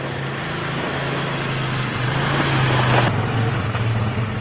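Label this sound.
motor scooter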